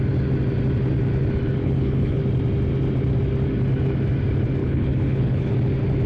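Loud, steady drone of a Pilatus PC-6 Porter's engine and propeller, heard inside the cabin as the aircraft climbs to jump altitude.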